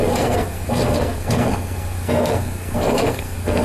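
Babylock serger set for a coverhem stitch, sewing slowly in short spurts, about six in the few seconds, as the hem is stitched along the marked line.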